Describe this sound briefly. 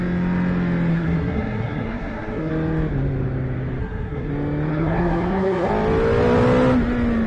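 Sport motorcycle engine heard from on board at track speed.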